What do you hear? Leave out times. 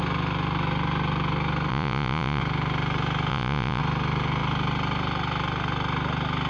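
Walk-behind power tiller's engine running steadily while its rotary tines dig through the soil.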